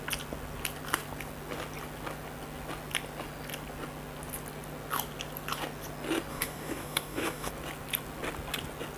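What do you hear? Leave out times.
Close-up eating sounds of a person eating rice mixed with chicken curry gravy by hand: wet chewing, lip smacks and fingers working the rice on a metal plate, heard as a run of short sharp clicks and smacks. A faint steady hum lies underneath.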